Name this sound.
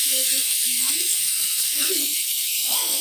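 hiss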